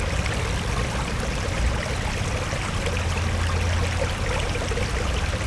water drain runoff, Austin TX
small water drainage from a runoff channel